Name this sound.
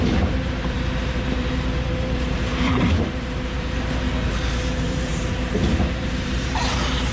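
engine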